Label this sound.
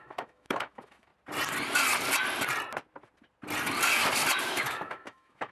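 power saw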